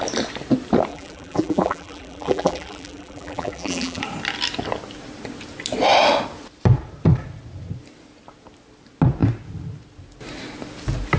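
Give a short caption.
A can of Sunkist Shine on the Beach cracked open with a sharp click.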